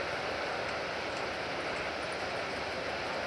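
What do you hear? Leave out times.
Steady rushing noise of crushed rock pouring off a conveyor chute into an open hopper wagon, the train of wagons creeping slowly forward under the chute.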